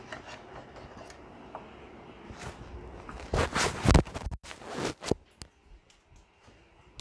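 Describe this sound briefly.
Handling noise as a heavy printer and its packaging are moved about.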